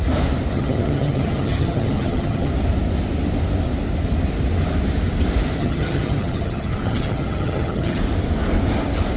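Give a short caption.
Autorack cars of a freight train rolling past: a steady rumble of steel wheels on rail, with scattered clicks as wheels cross rail joints.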